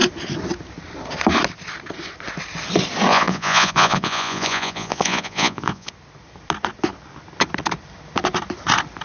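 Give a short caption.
Irregular scraping, rustling and sharp clicks of a person reaching about among attic joists and insulation, mixed with handling noise on the camera.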